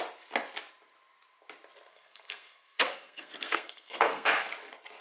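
Cardboard box being handled and its taped seals opened: bursts of scraping and tearing cardboard near the start and again from about three seconds in.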